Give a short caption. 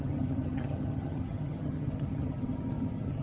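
Scania K94UB city bus heard from on board while driving: the engine runs with its note rising and falling as the bus speeds up and eases off, over steady road rumble. A few short knocks and rattles come from the bus body.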